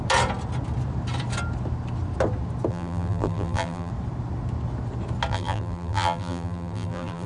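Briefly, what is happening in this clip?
Scattered light clicks and rattles of a new brake pad wear sensor and its wire being clipped in and routed along a BMW rear brake caliper by a gloved hand, over a steady low hum.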